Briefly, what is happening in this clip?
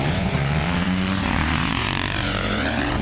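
Engines of two supermoto dirt bikes racing, revving up and down through the gears.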